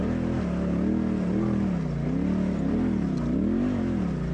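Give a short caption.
Side-by-side UTV engine heard from the cockpit, revving up and down over and over with short throttle blips while the machine crawls a rough dirt trail.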